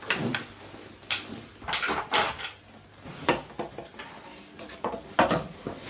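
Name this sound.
snap clip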